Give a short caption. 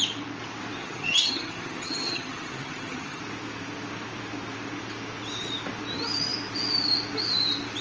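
High-pitched animal chirps, short and clear, several sliding down in pitch.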